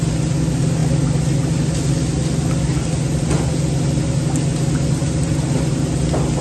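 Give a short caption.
A steady low mechanical hum, as of a motor running, with a few faint clicks.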